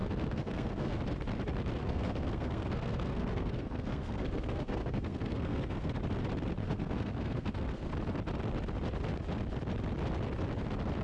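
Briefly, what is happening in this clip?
Bell UH-1 Huey helicopter in low flight, heard from inside the cabin: steady, loud rotor and engine noise with heavy wind buffeting the microphone.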